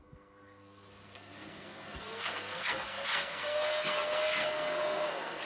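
Hoover Dustmanager canister vacuum cleaner motor starting up, its whine rising in pitch over a couple of seconds and then running steadily. Several sharp rushes of air come through the middle as the hose end is blocked, a test of whether the bin-full indicator comes on. The motor tone drops away shortly before the end.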